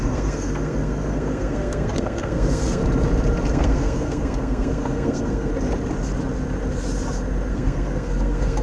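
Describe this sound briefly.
Car driving slowly over a wet, potholed road, heard from inside the cabin through a dashcam microphone.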